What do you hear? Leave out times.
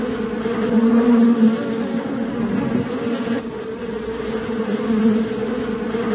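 Dense buzzing of a honeybee colony clustered on its comb.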